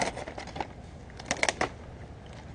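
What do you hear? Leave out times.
Dead English ivy vines crackling and scraping against poplar bark as a pruning saw and gloved hands cut and tear them away.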